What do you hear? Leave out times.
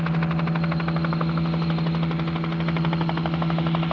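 Helicopter in flight, its rotor beating in a rapid, even chop over a steady engine hum.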